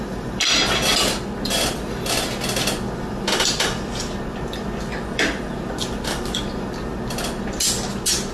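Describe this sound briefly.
Eating blue crab cooked in coconut milk: irregular cracks and clicks of crab shell being broken open and picked at, with a few longer wet, noisy stretches and the odd clink of dishes or cutlery.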